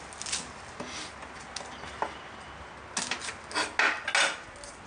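Knife cutting a garlic bulb on a wooden cutting board: light clicks and scrapes, then a cluster of sharp knocks of the blade against the board a little after three seconds in, the loudest two about half a second apart.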